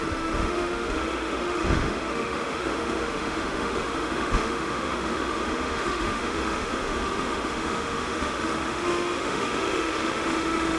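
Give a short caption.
Komatsu PC130-8 excavator's diesel engine and hydraulics running steadily while it digs.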